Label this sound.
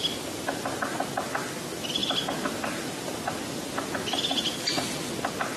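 bird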